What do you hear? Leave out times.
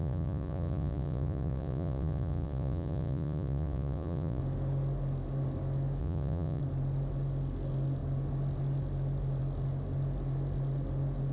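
Rigid inflatable boat's engine running steadily at speed, a loud even low drone, with water rushing along the hull.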